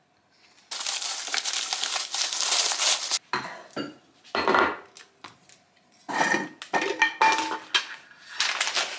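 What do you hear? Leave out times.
Dried split peas pouring from a plastic bag into a glass jar in a steady rush, among bursts of plastic-bag crinkling and the clatter of jars and containers being handled on a countertop.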